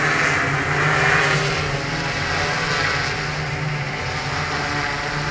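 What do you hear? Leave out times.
Multirotor agricultural spraying drone hovering and flying low over a paddy field while spraying, its rotors making a steady buzzing hum with voices in the background.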